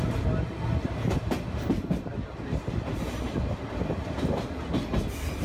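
Sagano Romantic Train carriage rolling along the track, heard from aboard: a steady low rumble with irregular clicks and knocks from the wheels running over the rails.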